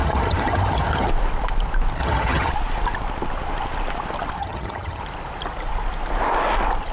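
River water trickling and gurgling around a drifting raft, over a steady low rumble, with a few faint clicks and a brief louder rush of noise about six seconds in.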